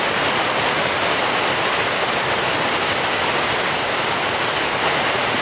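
Night insect chorus: a steady high-pitched trill with a faint, fast, even pulsing above it, over a low background hiss.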